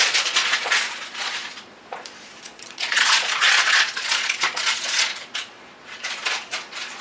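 Parchment paper being peeled off a freshly ironed, still-hot Perler bead panel, crinkling and crackling in three spells of a second or two each.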